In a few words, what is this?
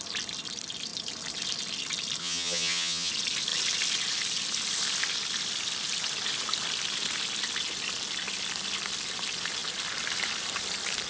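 frying oil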